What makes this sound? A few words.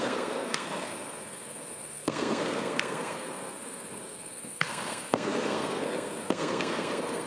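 fireworks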